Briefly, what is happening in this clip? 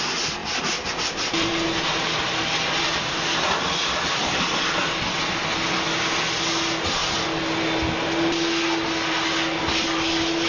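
A long-handled floor scraper scraping a bare floor over a steady motor hum.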